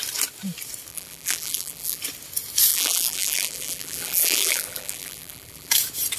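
Rustling and crackling of forest leaf litter and undergrowth, in irregular bursts, the loudest about two and a half and four seconds in.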